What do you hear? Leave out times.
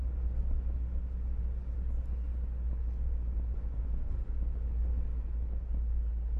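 Steady low rumble of a vehicle being driven along a road: engine and road noise.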